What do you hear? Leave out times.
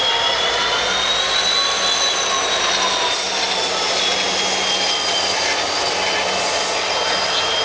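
SOO Line EMD SD60 diesel-electric locomotives, with 16-cylinder two-stroke engines, passing slowly at close range.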